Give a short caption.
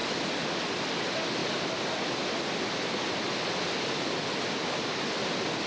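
Whitewater rapids rushing in a steady, unbroken roar of churning water.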